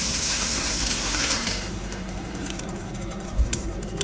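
Ground sausage and sun-dried tomatoes sizzling in a frying pan. About two seconds in the sizzle dies down as cold heavy cream is poured in over them. A soft knock comes near the end.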